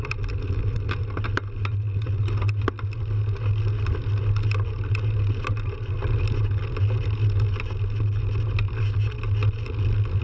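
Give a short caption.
Mountain bike ridden fast down a dirt trail, heard from a camera mounted on the bike: steady rushing wind and tyre rumble on the dirt, with frequent clicks and rattles from the bike over bumps.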